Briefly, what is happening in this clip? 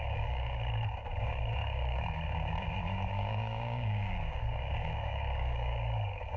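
Yamaha YZ450F's 450 cc single-cylinder four-stroke engine at racing revs, heard onboard.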